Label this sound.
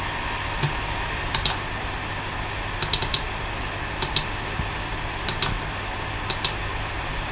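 computer clicks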